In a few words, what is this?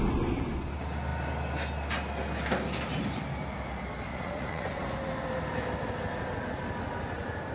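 train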